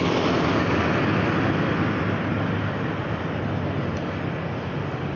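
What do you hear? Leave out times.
Street traffic passing close by: vehicles swell and fade one after another.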